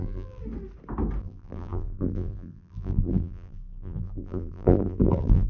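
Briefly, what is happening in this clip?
Young goats nosing and rubbing against a camera right at their muzzles.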